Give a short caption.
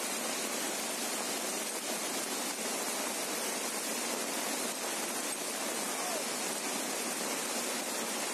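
Heavy rain mixed with hail pelting down on the street, pavement and terrace tables: a loud, dense, unbroken rush of noise with no let-up.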